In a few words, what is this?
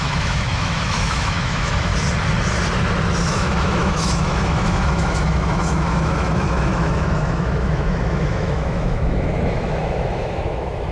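passenger train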